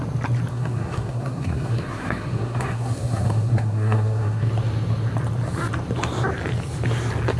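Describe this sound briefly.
Boxer mother dog licking and mouthing a newborn puppy clean, a run of irregular wet licking and smacking sounds over a steady low hum.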